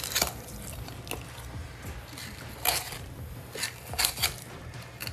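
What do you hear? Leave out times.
A thin, flexible knife cutting a fillet off a large unicornfish along the backbone and over the rib cage: a string of irregular crunching and scraping strokes.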